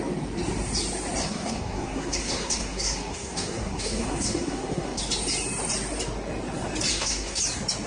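Semi-automatic pet underpad packaging machine running: a steady mechanical clatter with short bursts of high hiss every second or so.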